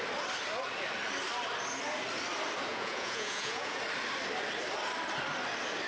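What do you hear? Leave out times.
Radio-controlled cars running on an indoor track, with many people talking in a large hall.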